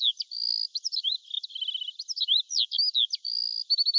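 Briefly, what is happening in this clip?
Songbird singing.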